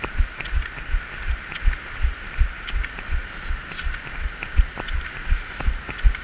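Rhythmic low thumps, about three a second, with light clicks, from running on crutches.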